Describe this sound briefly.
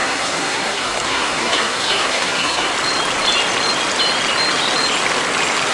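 Running water flowing steadily, with birdsong over it.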